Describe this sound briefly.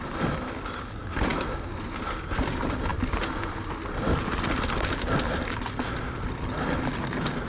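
Mountain bike riding down a rough trail: continuous tyre noise and rattling of the bike.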